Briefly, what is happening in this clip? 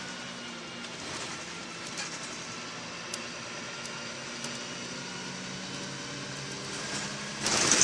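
Interior sound of a MAN 18.220 bus's six-cylinder diesel engine droning steadily while the bus is under way.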